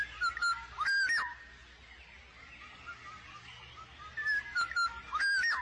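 Black-naped oriole singing: a short phrase of clear fluting whistles with sliding notes, given twice about four seconds apart, with fainter whistles between, over a low steady hum.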